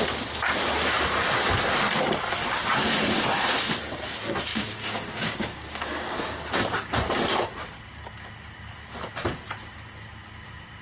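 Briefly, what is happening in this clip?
Large sacks being dragged, lifted and shifted on a platform.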